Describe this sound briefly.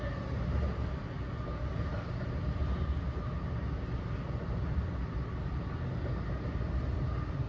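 NJ Transit Multilevel passenger coach running at speed, heard from inside the car: a steady, loud low rumble of wheels on rail and car body, with a faint steady whine above it.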